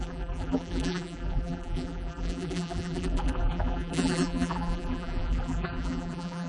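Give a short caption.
Busy street ambience.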